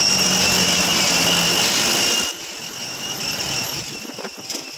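A steady noisy din with a high, even whine over it. It drops off suddenly about halfway through, leaving a quieter background with scattered clicks.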